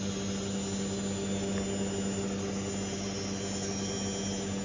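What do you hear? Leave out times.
Teco (Hoover-built) 9 kg front-loading washing machine spinning at a steady high speed, its motor and drum giving a steady whine at one pitch.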